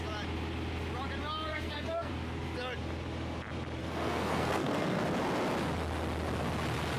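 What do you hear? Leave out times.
Jump plane's engine droning steadily inside the cabin.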